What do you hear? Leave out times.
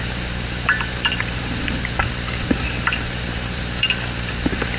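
Scuba gear underwater.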